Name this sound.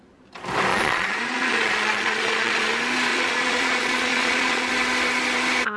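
blender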